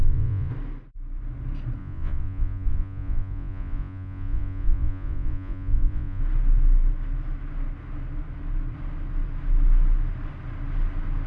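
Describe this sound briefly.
Mercedes-AMG A45 on the move, dominated by loud wind noise and road rumble from a very rough road surface, with the engine barely audible underneath.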